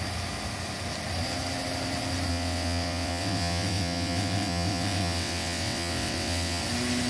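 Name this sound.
electric motor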